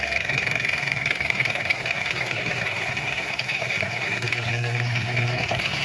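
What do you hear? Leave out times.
Toyota 2C four-cylinder diesel engine idling with a steady, fast diesel clatter while its injection pump is being adjusted.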